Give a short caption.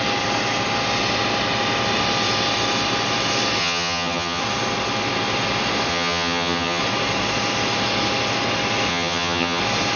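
Steady jet-turbine whine and rushing noise from a parked Boeing 737-800, with several unchanging high tones.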